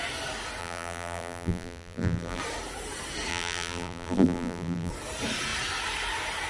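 Kia Soul hood being lowered and lifted again by hand on its gas struts, which have just been wiped with WD-40, with a few quiet knocks as it moves.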